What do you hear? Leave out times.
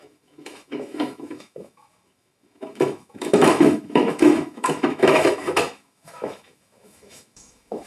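Handling noise from opening an electrical panel: a screwdriver on the screws and the plastic cover being taken off.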